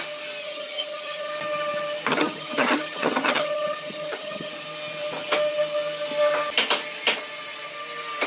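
Steel pipe clamps being slid and tightened onto a wooden panel: irregular sharp clicks and knocks of the metal clamp jaws on the pipe and against the wood, in small clusters, over a steady workshop hum.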